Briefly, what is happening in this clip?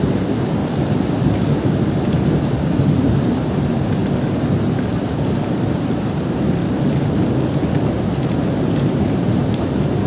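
Steady rain falling through a thunderstorm, with low thunder rumbling that swells and fades several times.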